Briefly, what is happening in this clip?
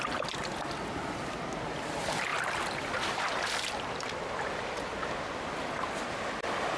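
Shallow stream water moving and lapping against the rocks at the bank, a steady wash.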